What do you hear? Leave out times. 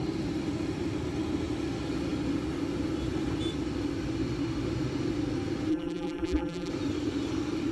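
Gas burners running steadily under large woks of deep-frying oil, a constant low roar with the hiss of chicken frying over it.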